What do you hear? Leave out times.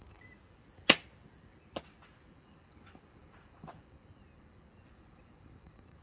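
Crickets trilling on one steady high note throughout.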